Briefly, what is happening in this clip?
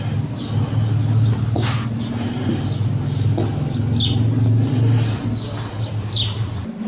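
Small birds chirping over and over in the background, high and short.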